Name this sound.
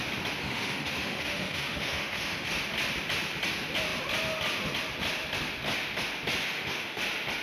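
crowd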